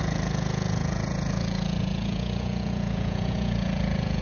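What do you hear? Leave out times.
Long-tail mud motor's small engine running steadily at speed, driving the boat through the water.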